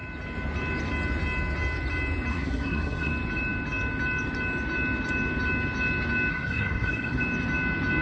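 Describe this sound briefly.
Grade-crossing warning bells ringing steadily, over the low rumble of a BNSF freight train's diesel locomotives, which grows louder as the train approaches.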